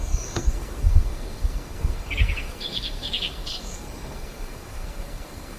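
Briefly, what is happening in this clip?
Small birds calling in a birch wood: short chirps and quick downward-sweeping notes, some in groups of three or four, scattered through.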